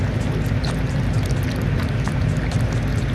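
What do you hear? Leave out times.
Two cats lapping tuna liquid from a bowl: quick, irregular wet clicks of their tongues, over a steady low hum.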